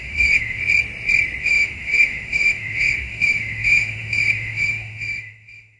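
Cricket chirping in an even, steady rhythm of about two to three chirps a second over a faint low hum, fading out near the end.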